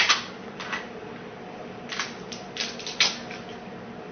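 Snow crab leg shells being cracked and snapped apart by hand: a loud crack at the start, another about a second in, then a quick run of several sharp cracks in the second half.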